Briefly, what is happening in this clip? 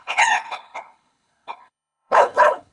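Poultry calls.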